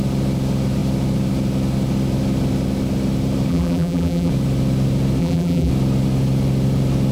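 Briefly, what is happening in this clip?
Beechcraft Bonanza's single piston engine and propeller running at a steady cruise drone, heard from inside the cabin.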